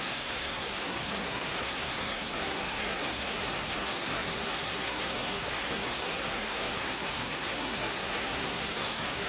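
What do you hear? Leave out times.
Small mountain waterfall cascading over rocks into a pool, heard up close as a steady, dense rush of water.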